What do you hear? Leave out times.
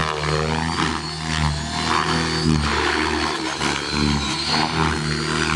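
Align T-Rex 600E electric RC helicopter spooling up.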